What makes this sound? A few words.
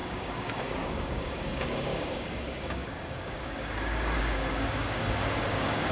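engine parts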